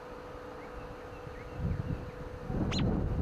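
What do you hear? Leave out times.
American robin giving short chirps.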